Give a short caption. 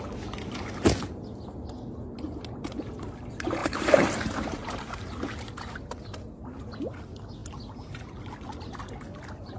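Lake water splashing and lapping at a rocky shore.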